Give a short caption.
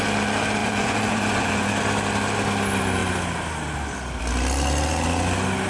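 CAT D6R XL bulldozer's diesel engine running under load as the dozer pushes soil.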